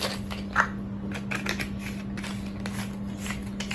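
Many small colour pencils clicking and rattling against each other as they are tipped out of a pencil-shaped tube and handled: a run of light, irregular clicks.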